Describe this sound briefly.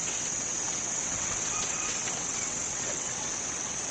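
Insects chirring outdoors in a steady, high-pitched drone.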